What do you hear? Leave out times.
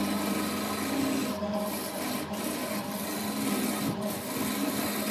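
Wood lathe running with a steady motor hum while a hand-held turning chisel cuts into a spinning wooden blank, a continuous scraping rasp as shavings fly off.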